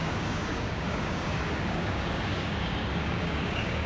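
Steady road traffic: cars and other vehicles passing continuously, a constant low rumble of engines and tyres.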